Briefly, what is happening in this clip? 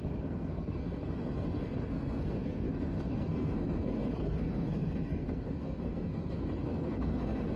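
Empty CSX coal train's open hopper cars rolling past at speed.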